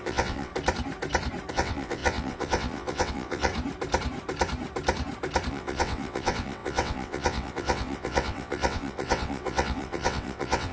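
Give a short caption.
Lister JP2 two-cylinder diesel engine ticking over nicely with a steady, even beat, running sweetly again after years of standing idle.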